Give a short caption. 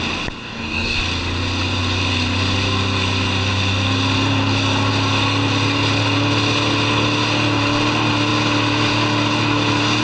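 Sea-Doo personal watercraft engine running steadily.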